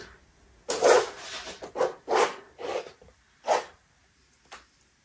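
A small palette knife scraping through wet acrylic pouring paint: a quick run of about six short scraping strokes, then a few faint ones near the end.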